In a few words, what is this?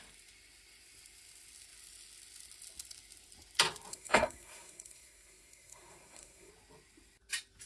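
frying pan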